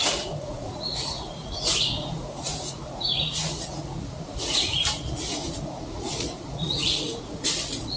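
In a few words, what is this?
footsteps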